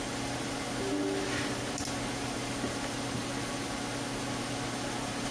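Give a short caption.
Computer mouse clicks.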